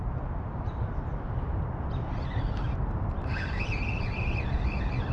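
Steady outdoor background hiss, with faint high bird chirping and warbling through the second half.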